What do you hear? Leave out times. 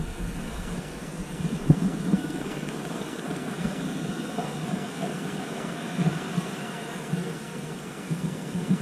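Elephant seals on a beach making low, throbbing calls, with a few sharp thumps.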